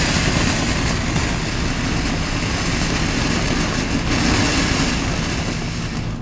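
Ground fountain firework catching with a sharp crack, then spraying sparks with a steady loud hiss that dies down about six seconds in.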